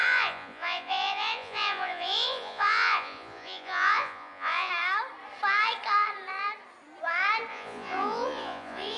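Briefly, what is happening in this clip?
Children's voices speaking through a microphone and loudspeaker.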